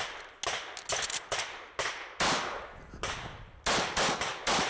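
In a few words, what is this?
pistol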